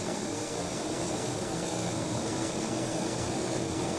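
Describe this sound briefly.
Narrow gauge steam train running, a loud, steady mix of locomotive and wheel-on-rail noise.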